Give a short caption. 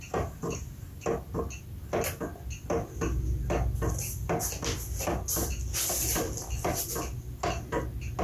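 Handmade wooden-gear wall clock running, its wooden escapement ticking in a steady, even rhythm.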